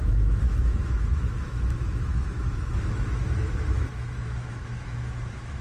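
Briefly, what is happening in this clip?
Low, steady rumble of a vehicle's engine and running gear.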